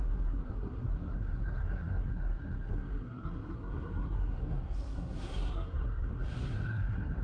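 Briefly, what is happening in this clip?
Emergency vehicle siren wailing.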